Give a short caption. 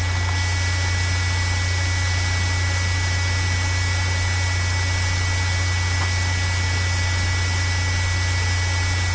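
Steady low electrical mains hum, with a fainter high steady tone above it.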